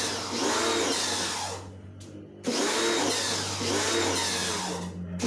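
Electric pressure washer spraying down a window-type aircon unit, running in three stretches with short pauses between, a motor hum under the rush of the spray.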